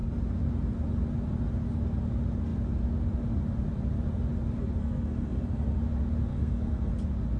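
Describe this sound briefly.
Cabin noise of an Embraer E190 taxiing: a steady low rumble and hum from its General Electric CF34 turbofan engines at low taxi power, with no rise in power.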